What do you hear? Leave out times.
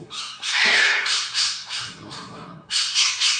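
Parrot squawking: a rapid series of short, harsh calls.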